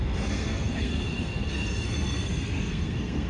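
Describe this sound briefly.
Freight train cars rolling past close by: a steady low rumble of steel wheels on rail.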